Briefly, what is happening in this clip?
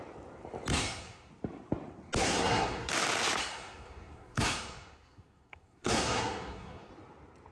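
Aerial fireworks bursting overhead.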